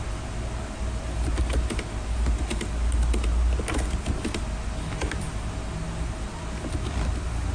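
Computer keyboard keys clicking irregularly as a command is typed, a dozen or so scattered keystrokes over a steady low hum.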